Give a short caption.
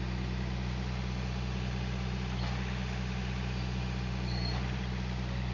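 John Deere 4044M compact tractor's four-cylinder diesel engine running steadily.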